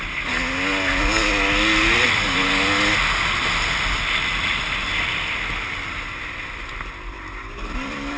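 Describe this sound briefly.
Dirt bike engine being ridden, its pitch repeatedly rising and falling as the throttle opens and closes, under heavy wind noise on the microphone.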